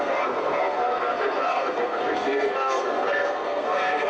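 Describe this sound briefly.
A man's voice narrating over a stadium public-address system, as part of a tribute video played on the video board.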